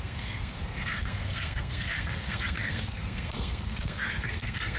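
A dog on a walk, panting and sniffing in short breathy puffs, with scattered light ticks and a steady low rumble underneath.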